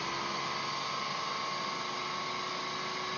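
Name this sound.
food processor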